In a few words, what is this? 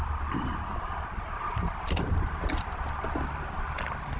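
footsteps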